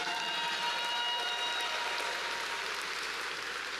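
Audience applauding, swelling about a second in and then fading away.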